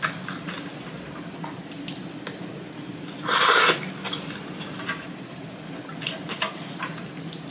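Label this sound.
noodle slurping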